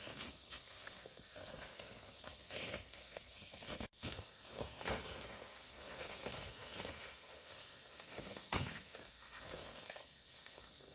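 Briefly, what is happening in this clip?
A steady, high-pitched drone of insects in the forest.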